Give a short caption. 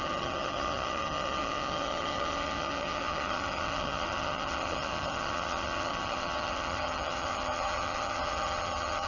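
Motorized bicycle's YD100 engine running steadily at cruising speed.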